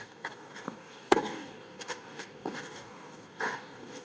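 Tennis ball struck hard with a racket twice, about three seconds apart, with fainter knocks between the hits.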